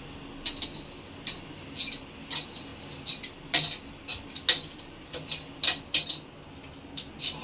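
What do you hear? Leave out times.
Metal clinks, taps and knocks of an adjustable wrench and fittings as braided steel water-heater hoses are tightened onto chrome angle valves.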